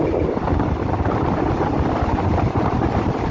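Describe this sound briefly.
Steady running noise of a moving passenger train heard at the open carriage window, with wind on the microphone.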